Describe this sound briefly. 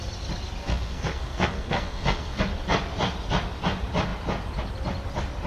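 Steam locomotive working away with a train.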